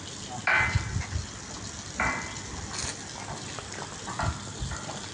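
Two faint metal clanks, one about half a second in and one about two seconds in, each with a brief ring, over a faint crackling background.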